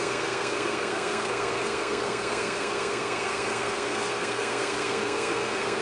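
Steady mechanical drone: a constant hum over an even hiss, with no change in pitch or level.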